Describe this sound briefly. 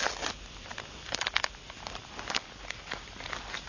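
Instant soup packet crinkling and tearing as it is opened by hand, with scattered sharp crackles from a small wood campfire.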